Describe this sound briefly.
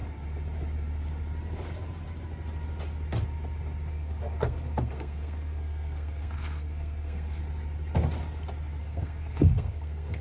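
CNG-powered Leach 2R-III rear-loader garbage truck running at a steady low idle.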